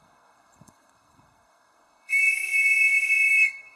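A hand-blown whistle gives one steady, shrill blast of about a second and a half, two close notes sounding together, marking the end of a minute's silence.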